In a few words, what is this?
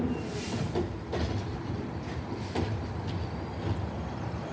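garbage truck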